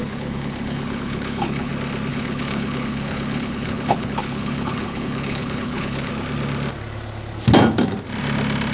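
Tractor front loader's engine running steadily as the pallet forks are worked, with a loud clank about seven and a half seconds in and a smaller knock just after as the forks set the load down on the truck deck.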